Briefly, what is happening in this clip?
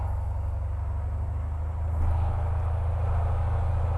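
Cessna 180's 230-horsepower Continental O-470 six-cylinder engine and propeller running at low power, heard from inside the cabin while the plane taxis after a warm start.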